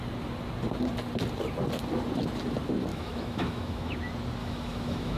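Scattered light metal clicks and knocks as a truck's hood is unfastened and lifted off its hinges, over a steady low hum.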